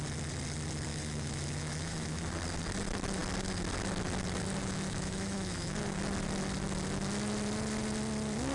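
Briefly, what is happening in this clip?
RC plane's motor and propeller running, heard from the onboard camera.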